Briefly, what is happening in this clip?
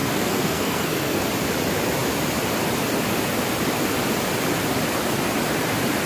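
Waterfall pouring over rocks into a shallow pool: a steady, even rush of falling water.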